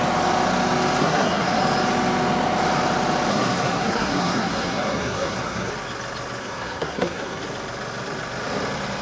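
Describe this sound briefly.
Kioti compact tractor's engine running while the front-end loader and grapple are worked to pick up a log.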